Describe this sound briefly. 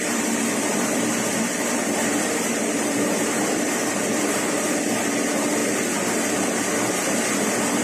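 PLT-SRMS150 mini maize sheller, driven by a 1.5 HP single-phase electric motor, running steadily while shelling corn cobs. A loud, even machine noise with no breaks.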